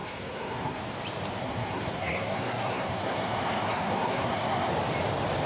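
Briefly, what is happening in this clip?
Nature ambience of a steady high insect drone with a few short bird chirps scattered over it, slowly growing louder.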